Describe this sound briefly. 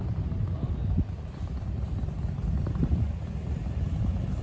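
Street traffic.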